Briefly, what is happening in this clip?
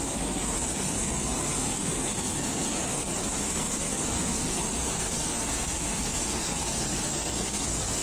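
Man-made waterfall: water pouring down several tiers of artificial rock and splashing into a pond, a steady rushing noise.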